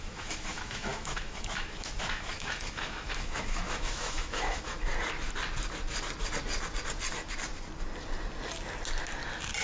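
A large kitchen knife sawing into the thick, knobbly rind of a whole jackfruit: a steady run of irregular rasping, scraping strokes.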